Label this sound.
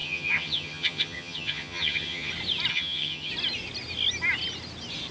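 birds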